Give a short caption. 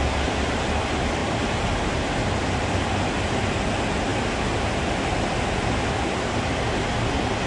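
Steady rain falling on trees and corrugated metal roofs, an even hiss with no let-up.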